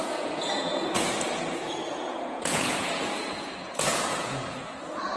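Badminton rackets striking a shuttlecock in a rally, four sharp hits about a second and a half apart, each ringing out in the hall's echo.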